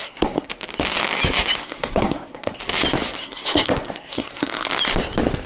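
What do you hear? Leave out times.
Category 2 consumer firework batteries firing in quick succession: a dense, unbroken string of launch thumps and bursting bangs, with crackling from the stars.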